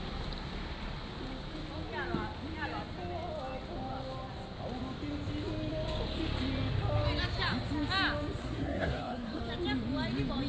陽明里, Magong City - Walking through the market
Walking through the market
23 October 2014, 06:49